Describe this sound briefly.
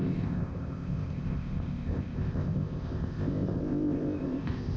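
Dirt bike engine heard from the bike itself, revving up and falling off again and again as the rider accelerates, shifts and backs off over rough ground.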